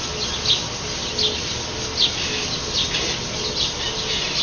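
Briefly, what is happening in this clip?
Bird chirping in the background.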